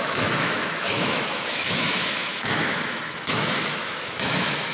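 A basketball dribbled on a wooden gym floor, one bounce a little more than once a second, each bounce echoing in the hall.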